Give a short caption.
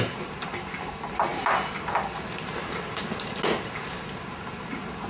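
Small hand tools clicking and tapping against a metal model locomotive while screws are fitted to fix its body to the frame: a handful of short, sharp clicks at uneven intervals.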